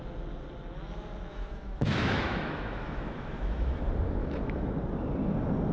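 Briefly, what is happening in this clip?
4-inch aerial display shells being fired from mortars and bursting overhead.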